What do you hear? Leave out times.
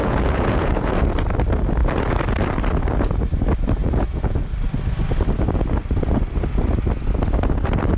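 Loud wind buffeting on the microphone of a moving motorcycle, over the motorcycle's running noise, heaviest in the low rumble.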